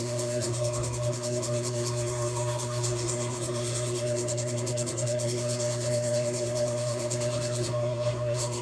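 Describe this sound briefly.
Toothbrush bristles scrubbing a metal collar pin with metal polish.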